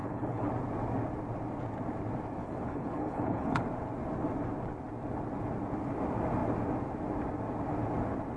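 A motor vehicle driving along a road: steady engine hum and road noise, with a single faint click a little under four seconds in.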